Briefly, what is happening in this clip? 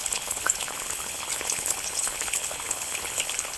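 Chickpea-battered vegetable strips deep-frying in soybean oil in a wok: steady sizzling with fine crackling.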